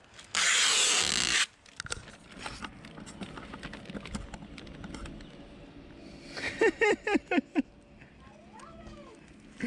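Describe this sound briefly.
Protective plastic film being peeled off a new clear acrylic sailboat hatch lens: a quick run of sharp crackles and snaps.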